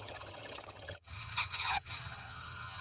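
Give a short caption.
Tools scraping and grinding on the hard plastic body of a gas lighter, in short strokes with brief pauses.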